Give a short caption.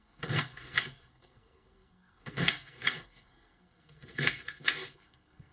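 Knife cutting up onions on a chopping board.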